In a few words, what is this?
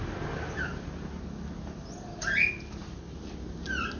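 bird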